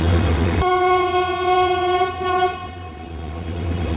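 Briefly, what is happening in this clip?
State Railway of Thailand GE diesel locomotive No. 4042 running under power with a steady deep engine drone.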